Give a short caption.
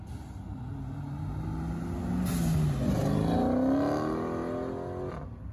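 A car engine revving hard as it accelerates away.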